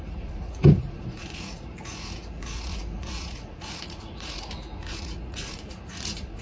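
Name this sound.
comb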